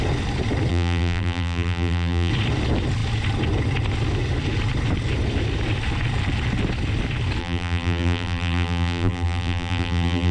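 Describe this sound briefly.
Mountain bike tyres rolling steadily on a gravel road, with a loud, steady low wind rumble on the action camera's microphone.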